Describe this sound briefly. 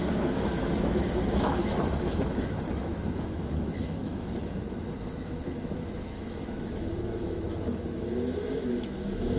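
Ford F-150 pickup's engine revving up and down again and again as the truck drifts on snow over ice, its pitch rising and falling in long swells.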